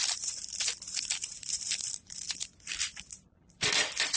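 Small plastic bags of diamond painting drills crinkling and crackling as they are handled and moved about. The sound stops briefly about three seconds in, then picks up again.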